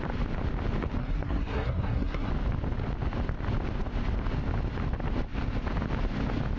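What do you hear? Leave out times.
Wind buffeting the microphone on a towboat running at speed, over the boat's engine and rushing water.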